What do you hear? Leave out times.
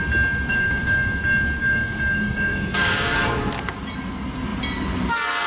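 A Norfolk Southern GE AC44C6M diesel locomotive's air horn sounds a series of blasts.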